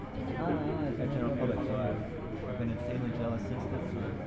Privatclub, Markthale, Puecklerstr, before concert
Berlin, Germany, 9 October 2010